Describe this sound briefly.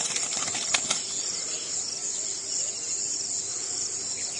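Steady high chirring of crickets and other insects.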